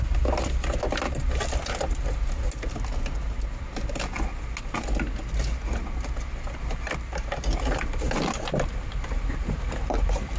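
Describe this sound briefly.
Plastic wiring-harness connectors and loose wires being handled and plugged in: irregular clicks, taps and rattles.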